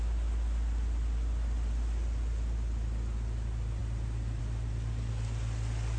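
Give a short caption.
Sightseeing boat's engine droning steadily underway, heard from aboard.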